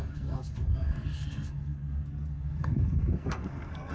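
Steady low mechanical hum of a moving cable car, with a few faint voices and a couple of short clicks near the end.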